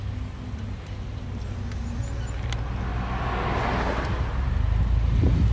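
A car passing close by the bicycle, its tyre and engine noise swelling and fading about halfway through, over a low rumble of wind on the microphone that grows steadily louder.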